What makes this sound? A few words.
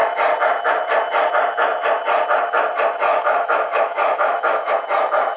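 model train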